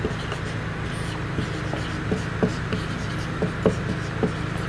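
Marker pen writing on a whiteboard: a string of short, irregular scratches and taps as the tip forms letters, over a steady low hum.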